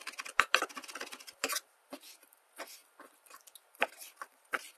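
Chef's knife rapidly chopping garlic on a wooden cutting board, a quick run of taps. After about two seconds this gives way to slower, separate knocks as the knife slices through raw boneless chicken thigh onto the board.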